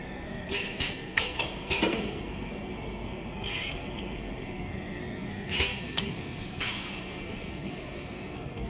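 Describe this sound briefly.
Automatic double-head saw blade sharpening machine running through its cycle.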